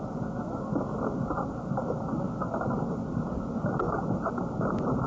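Muffled, steady background noise with scattered light clicks and knocks, the sharpest about four seconds in.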